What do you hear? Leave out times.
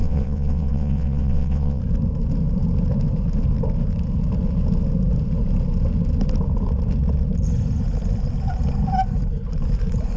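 Steady low rumble of wind buffeting the microphone.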